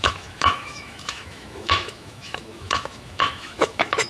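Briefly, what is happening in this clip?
Kitchen knife slicing fresh chillies on a thick wooden chopping board.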